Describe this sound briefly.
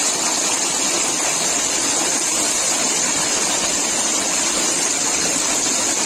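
Water pouring steadily from a pipe outlet and splashing into a stone pool.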